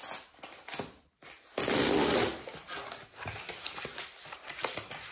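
Packaging of a mail-order food parcel being handled and unpacked: a louder rustling scrape about two seconds in, then small rustles and clicks.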